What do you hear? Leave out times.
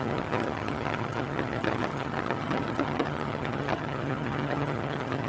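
Steady rain pattering on a window pane, a constant hiss with many small, sharp drop ticks scattered through it.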